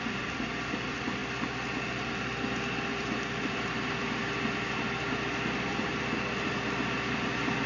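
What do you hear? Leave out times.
Tractor-mounted pruning machine running: the tractor engine and the pruner's cutter drive give a steady whine, growing louder as the machine comes closer.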